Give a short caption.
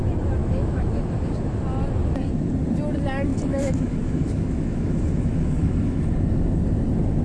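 Steady low rumble of a vehicle driving along, road and engine noise heard from inside the cabin.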